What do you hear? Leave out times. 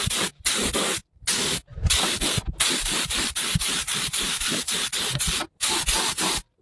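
Gravity-feed air spray gun hissing in repeated short bursts as the trigger is pulled and released, spraying paint.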